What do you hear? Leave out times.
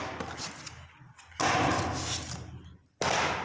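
Cardboard cartons of wire coils being handled and shifted inside a cardboard box: rustling and scraping with small knocks, in three stretches that each start abruptly.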